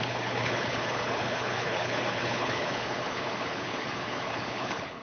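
GE microwave oven running on a short test with its new stirrer fan cover fitted: a steady hum and fan noise with no sparking. The sound dies away about five seconds in, and the door latch clicks sharply near the end.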